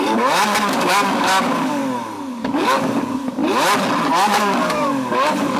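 Lamborghini Aventador V12 being revved in repeated blips, its pitch rising and falling several times. Clusters of sharp cracks and pops from the exhaust come as it spits flames.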